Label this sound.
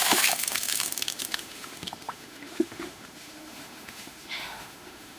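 water tap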